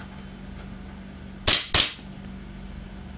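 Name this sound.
airsoft pistol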